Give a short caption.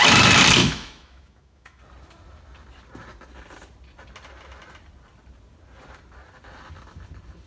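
Power drill driving screws into a ceiling drywall sheet.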